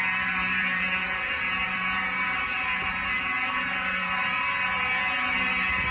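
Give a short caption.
Simplex 2901-9838 fire alarm horns sounding steadily together in a building-wide alarm test.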